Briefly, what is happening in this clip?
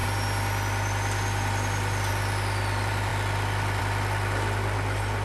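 Diesel injection pump test bench running an inline injection pump during calibration, with a loud steady mechanical hum.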